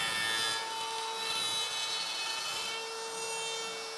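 Compact router on a small desktop CNC machine running steadily with a whine, its bit milling a curved piece of walnut edging.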